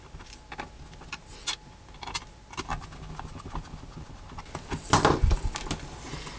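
Small clicks and scratches of a screwdriver turning screws into a 3D-printed plastic case lid. About five seconds in there is a louder knock and rubbing as the plastic case is grabbed and shifted on the desk.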